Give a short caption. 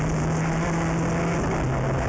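Rally car engine driven hard, heard from onboard.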